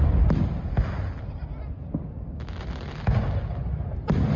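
Aerial firework shells bursting: a series of sharp bangs about one a second, three of them loud, with low rumbling in between.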